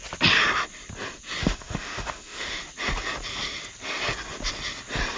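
A trail runner panting hard on a steep rocky descent, with irregular footfalls and scuffs on dirt and rock. There is a louder rushing noise just under half a second in.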